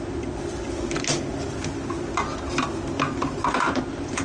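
A series of light clicks and knocks as the spot welder's cables and plastic foot pedal switch are handled and set down on its wooden board, with a steady low hum underneath.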